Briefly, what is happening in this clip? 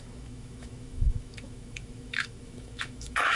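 Squishy mesh stress ball squeezed and kneaded in the hand: soft squelches and small sticky clicks.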